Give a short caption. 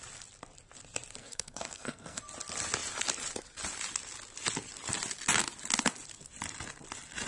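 A parcel wrapped in clear plastic tape and brown paper being cut and torn open, its plastic wrap crinkling and crackling in irregular bursts.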